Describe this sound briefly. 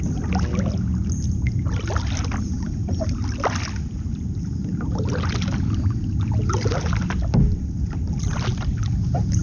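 Kayak paddle strokes.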